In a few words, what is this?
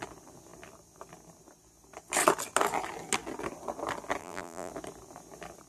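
cat toy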